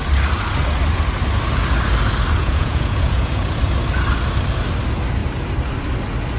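Outdoor street ambience: a steady low rumble with faint passing sounds above it.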